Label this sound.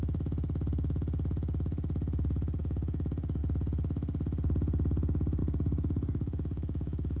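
motorcycle exhaust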